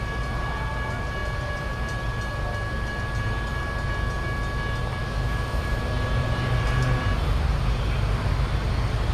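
Approaching CSX diesel locomotive, a low rumble that grows louder over the last couple of seconds. A thin steady high tone runs with it and stops suddenly about three-quarters of the way through.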